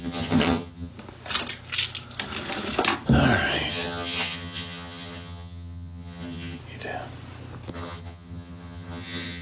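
Small metal objects clinking and jingling as they are handled, with the loudest clatter a little after three seconds in; after about five and a half seconds only faint handling sounds remain.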